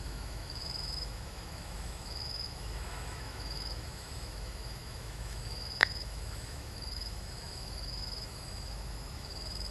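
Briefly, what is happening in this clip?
Chorus of insects.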